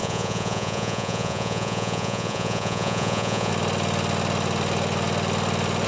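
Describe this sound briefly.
Kohler lawn tractor engine running steadily just after an oil and filter change, pumping oil into the new, empty filter.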